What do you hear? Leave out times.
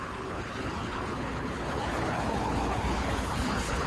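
A 2011 city bus drawing into a stop, its engine rumble and road noise growing steadily louder as it comes close.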